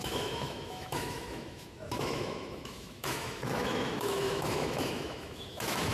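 Badminton rackets striking a shuttlecock during a doubles rally: sharp hits about once a second, about seven in all, echoing in a large indoor hall.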